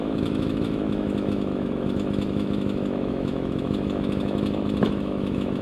heiligenhaus, angerweg, motorsäge
motorsäge bei der beseitigung von sturmschäden im frühjahr 07
soundmap: nrw
project: social ambiences/ listen to the people - in & outdoor nearfield recordings